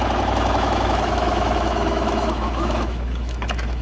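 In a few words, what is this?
sewing machine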